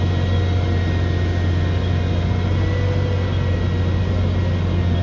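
Komatsu PC400LC-8R excavator's six-cylinder diesel engine running at a steady speed, a deep even hum with no change in pitch, heard from inside the cab.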